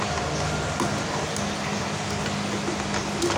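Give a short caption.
Plastic toy knife tapping and scraping on a plastic toy crab: a few scattered light clicks.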